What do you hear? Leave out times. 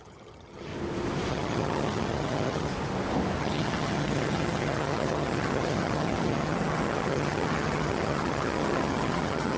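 Rush of waves and wind on the microphone as a Sea Ray 420 Sundancer cruiser runs through the surf.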